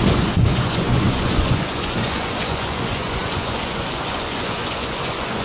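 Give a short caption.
Heavy rain falling steadily.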